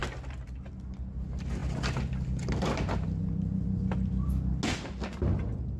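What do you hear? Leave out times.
Sledgehammer blows breaking apart a wooden doghouse.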